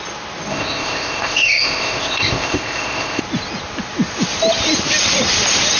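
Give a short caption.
African wild dogs giving short, high-pitched chirping and squeaking calls while confronting a spotted hyena.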